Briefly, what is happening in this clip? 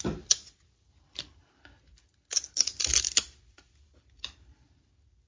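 A stack of cardboard football trading cards being flipped through by hand. It makes irregular short papery swishes and flicks as cards slide off the stack one at a time, with a handful of louder swipes among softer clicks.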